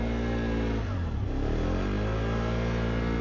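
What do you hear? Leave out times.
ATV engine running under way.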